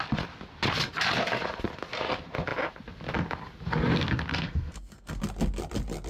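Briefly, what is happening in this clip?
Sound deadening mat being worked by hand: crackly handling of the sheets and their backing paper.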